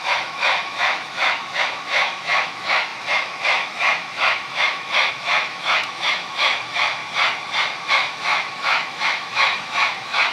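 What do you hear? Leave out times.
Steam-locomotive exhaust chuffs from the ESU LokSound sound decoder of a model REE Modeles 231 PLM Pacific, played through the locomotive's small onboard speaker.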